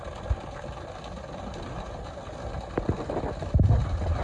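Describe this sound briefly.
Pond water splashing and sloshing as a Syrian brown bear moves and swims in it, with several sudden thumps.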